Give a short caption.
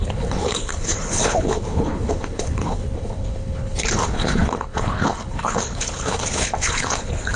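Biting and chewing crispy fried chicken: irregular crunches and crackles of the crisp coating, with chewing between bites.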